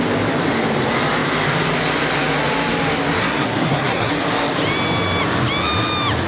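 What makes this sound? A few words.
monster truck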